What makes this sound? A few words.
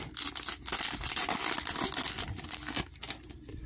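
card pack wrapper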